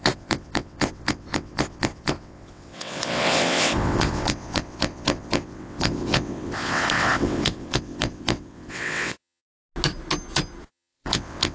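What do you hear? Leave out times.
A steel chisel being tapped with a hammer, chopping into a clamped block of wood.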